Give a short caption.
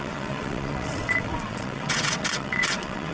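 Camera shutters firing in short bursts of a few clicks at a time, with a short high beep now and then, over a steady low rumble.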